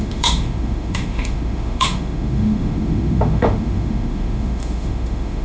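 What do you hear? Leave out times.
Sharp plastic clicks and snaps of a honey squeeze bottle being handled as its cap is worked open, scattered through the stretch.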